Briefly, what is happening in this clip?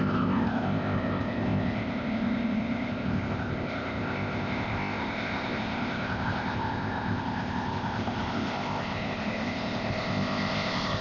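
Nilfisk walk-behind floor scrubber-dryer running as it scrubs a concrete floor: a steady motor hum and whine.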